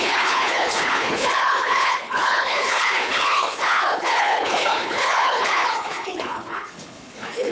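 A roomful of children singing and shouting loudly together, with hand claps. The noise dies down briefly near the end.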